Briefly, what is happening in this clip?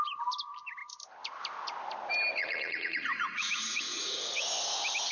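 Small birds chirping and trilling in short, quick calls.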